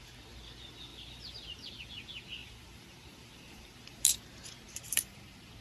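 Two sharp clicks about a second apart as stone arrowhead pendants are set down on a table. Before them, a faint run of quick, falling, high chirps, like a small bird twittering in the background.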